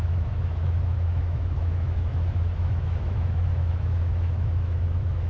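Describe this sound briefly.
Pontoon boat under way: a steady low rumble from its motor and the wind, with a constant hiss of water and air over it.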